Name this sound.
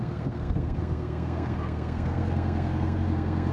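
4x4 engine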